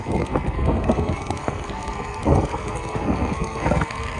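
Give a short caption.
Mountain bike rolling fast over a rough trail: rumbling tyre noise with many rattles and knocks, and wind buffeting the microphone. A faint hum rises slowly in pitch.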